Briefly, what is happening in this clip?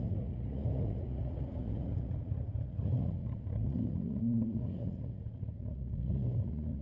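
Car engines revving and accelerating, the pitch rising and falling again and again.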